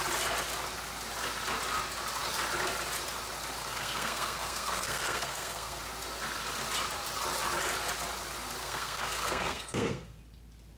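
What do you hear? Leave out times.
Aurora HO-scale slot car running laps of a small oval track, a steady whir of its tiny electric motor and pick-up shoes on the rails.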